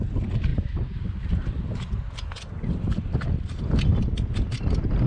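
Rustling, crunching steps in straw bedding beside a horse, a run of short crackles from about one and a half seconds in, over a heavy low rumble on the head-mounted camera's microphone.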